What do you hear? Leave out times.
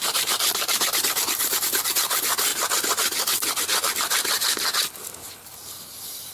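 Hardwood arrow shaft being rubbed down with a hand-held stone in quick back-and-forth rasping strokes, reducing its diameter.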